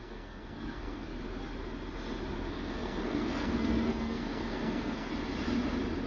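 Loaded container wagons of a freight train rolling past at close range: continuous wheel-on-rail rumble and clatter, getting louder past the middle.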